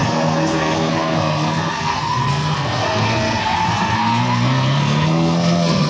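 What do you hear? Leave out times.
Two drift cars tandem drifting, engines revving hard with the pitch rising and falling as the drivers work the throttle, over continuous tyre screech as the tyres slide.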